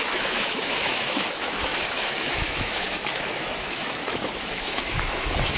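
Shallow stony river water running over pebbles and rocks, a steady rushing hiss.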